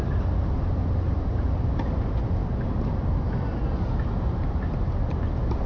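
Steady low rumble of background noise, with a few faint light knocks of tennis balls being struck with racquets.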